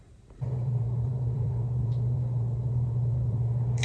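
Bathroom exhaust fan running with a steady low hum. It cuts in suddenly about half a second in, after near silence.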